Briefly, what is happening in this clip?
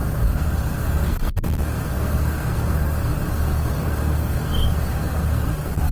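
A steady low rumble, loud and unbroken.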